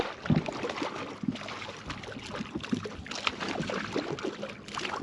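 A hooked spotted seatrout thrashing at the water's surface as it is reeled up to the boat: a run of small, irregular splashes.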